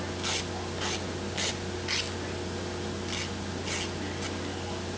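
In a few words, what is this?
nail file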